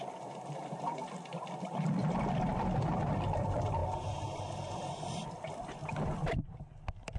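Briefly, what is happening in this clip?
Scuba diver's regulator breathing heard underwater.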